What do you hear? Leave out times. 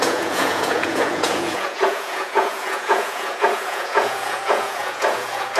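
Treadmill running, its belt and motor humming under a runner's rhythmic footfalls.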